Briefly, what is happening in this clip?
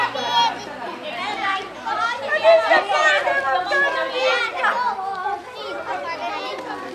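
A group of young children talking and calling out at once, many high voices overlapping in a continuous hubbub.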